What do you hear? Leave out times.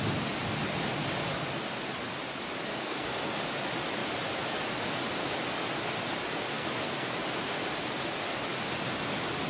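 Heavy rain pouring down steadily on dense garden foliage, a continuous hiss.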